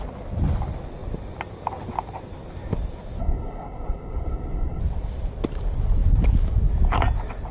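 Wind rumbling on a handheld camera's microphone, swelling near the end, with scattered small clicks and knocks of the camera being handled and turned; the sharpest knock comes about seven seconds in.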